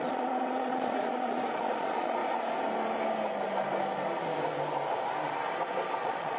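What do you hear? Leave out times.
1/14-scale RC Komatsu D65 bulldozer running, its sound system giving a diesel engine note over the hum of its drive.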